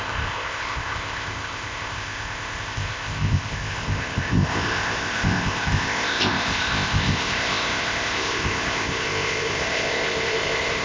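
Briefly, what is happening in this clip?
CAT 312BL tracked excavator's diesel engine running while the boom and bucket are worked, with a steady low hum and a whine that rises and falls in pitch.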